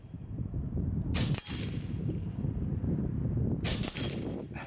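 Two shots from a .30 caliber Skout Epoch PCP air rifle, about two and a half seconds apart. Each report is followed a split second later by the pellet clanging on a hanging steel gong target, which rings on briefly.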